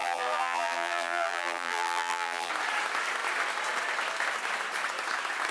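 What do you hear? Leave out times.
A large audience applauding.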